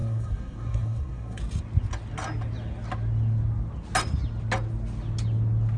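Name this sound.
copper pipe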